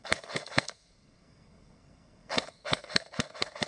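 Electric airsoft rifle (AEG) firing in two strings of rapid shots: about five quick shots, a pause of about a second and a half, then about nine more.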